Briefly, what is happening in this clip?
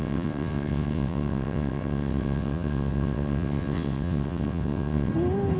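Freight train led by GE AC4400CW diesel-electric locomotives.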